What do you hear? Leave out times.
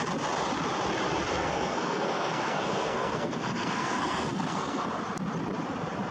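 Bell Boeing CV-22B Osprey tiltrotor flying low in helicopter mode, nacelles tilted up.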